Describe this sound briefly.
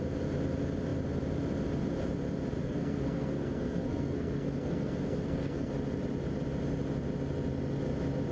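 Skyranger Classic microlight's engine and propeller running steadily, heard from inside the cockpit in flight.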